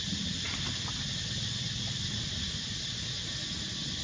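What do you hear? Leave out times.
Steady insect chorus, a constant high buzz.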